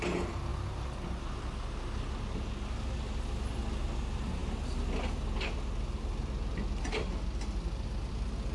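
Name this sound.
truck engine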